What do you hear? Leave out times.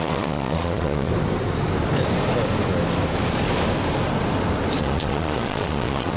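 Loud, steady rush of high storm wind and heavy rain from a small tornado, heard from inside a car, with wind buffeting the microphone.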